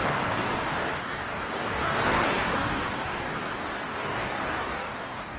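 Ocean surf washing on a beach: a steady hiss of waves that swells three times, each about two and a half seconds apart, then fades away near the end.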